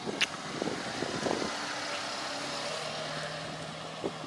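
A Mercedes-Benz sedan pulling away and driving off: steady engine and tyre noise, with a short click about half a second in.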